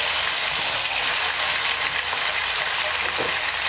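Marinated beef slices sizzling loudly in hot oil in a wok, a steady frying hiss.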